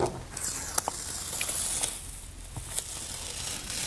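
Artist tape being peeled off cotton watercolour paper: one long tearing peel starting about half a second in and lasting close to two seconds, with a few light clicks around it.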